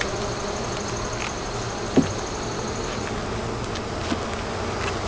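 Honeybees of a busy colony buzzing steadily over an open hive as a frame is held up; the bees are a little mad. A short knock about one and a half seconds in.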